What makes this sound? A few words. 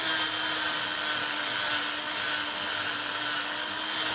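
power drill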